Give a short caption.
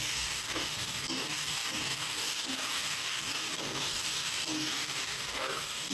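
Raw chicken pieces sizzling in hot oil with ginger, garlic and shallots in a stainless steel wok, as a metal utensil stirs and turns them, scraping and clicking against the pan now and then. The chicken has just gone in to sear.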